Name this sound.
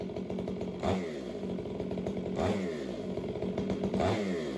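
chainsaw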